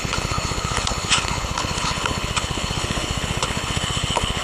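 Blade mSR micro RC helicopter in flight: a fast, even flutter from the spinning rotor with a faint motor whine, broken by sharp clicks at irregular intervals.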